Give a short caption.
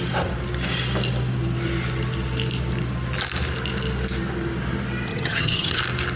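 Slime packed with foam beads being squished and kneaded by hand in a glass bowl.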